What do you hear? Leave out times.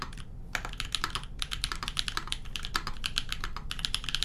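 Continuous two-handed typing on a Savage 65 custom 65% mechanical keyboard with Holy Polar Panda tactile switches lubed with Krytox 204, an FR4 plate, polyfill dampening and GMK keycaps: a dense stream of key clacks broken by a few short pauses.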